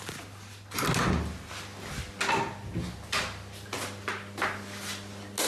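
The lever handle and latch of an interior wooden door are worked and the door is opened, with a string of knocks and rattles. A sharp click just before the end is the loudest sound.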